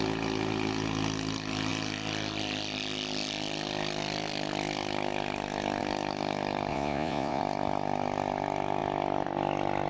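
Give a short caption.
Racing boat's modified Yasuka 500 four-stroke engine (PWK 35 carburettor, custom camshaft) running flat out at high revs on the river.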